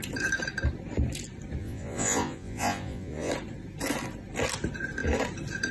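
Close-mouthed chewing and crunching of crispy fried anchovies eaten by hand, with irregular crisp crunches about every half second to a second.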